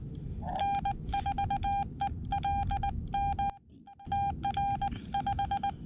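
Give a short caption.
Morse code (CW) tones from a Xiegu X6100 transceiver over filtered band hiss. The other station's keyed signal plays first.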